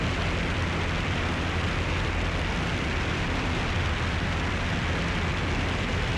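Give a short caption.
Wind rushing hard over a wing-mounted camera in flight, over the steady drone of a light single-engine propeller airplane.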